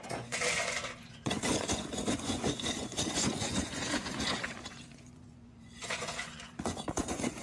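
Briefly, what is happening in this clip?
Charcoal pieces poured and scooped from a flexible plastic tub into a metal chimney starter: a dense clatter of clinking lumps.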